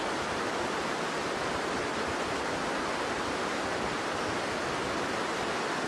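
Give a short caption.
River water flowing: a steady, unchanging rush of water.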